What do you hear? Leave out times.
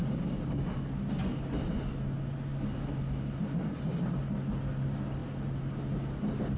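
Electric commuter train running, heard from inside the passenger car: a steady low hum over a rumble of wheels on the rails, with scattered light clicks.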